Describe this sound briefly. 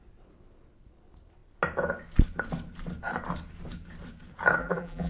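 A stone muller crushing and grinding garlic cloves on a flat sil-batta grinding stone: sharp knocks and crunches with rough scraping, in two bouts with a short pause between.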